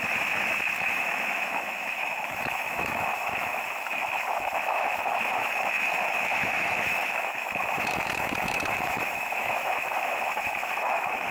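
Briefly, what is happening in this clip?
Skis sliding and scraping over packed snow on a downhill run, picked up close by an action camera strapped to the ski boot.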